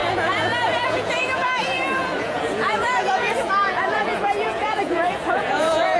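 A crowd chatting among themselves: many overlapping voices talking at once, with no single speaker standing out.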